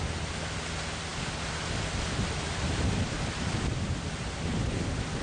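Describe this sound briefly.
Wind buffeting the microphone: a steady rushing hiss with uneven, gusty low rumbling.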